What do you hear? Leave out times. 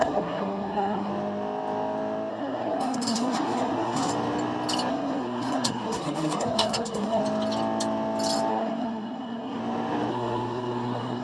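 Ford Escort RS2000 rally car heard from inside the cabin, driven hard on a gravel stage.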